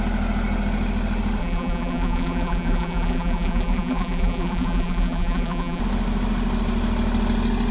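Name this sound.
bulldozer engine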